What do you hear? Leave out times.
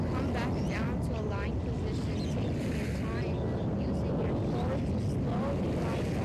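Wind buffeting the microphone outdoors, a loud steady rumble, with fainter high-pitched calls rising and falling over it.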